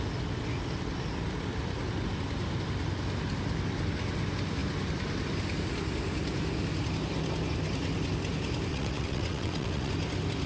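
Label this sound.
engine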